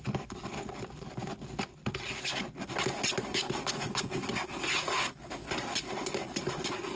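White glue being stirred into shaving foam in a bowl with a plastic spatula: steady squishing and scraping against the bowl, with many small clicks from the foam.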